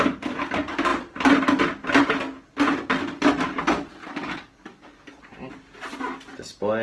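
A man's voice, partly muffled and not clearly worded, over the knocks and rubbing of a hard plastic helmet being turned and set down on its stand.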